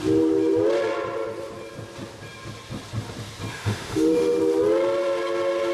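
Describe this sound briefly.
Boone & Scenic Valley 8419, a Chinese-built JS-class steam locomotive, sounding its multi-tone whistle.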